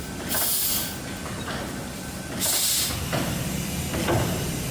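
Snow Steam Pump Works Corliss engine running on compressed air: two hisses of escaping air about two seconds apart, over a low steady rumble of the machinery. An onlooker takes the hiss for an admission valve rather than an exhaust valve.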